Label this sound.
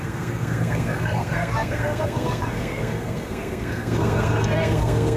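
voices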